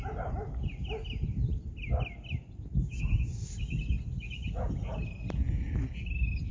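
Small birds chirping over and over in quick short groups, with a dog barking a few times, over a low rumble of wind.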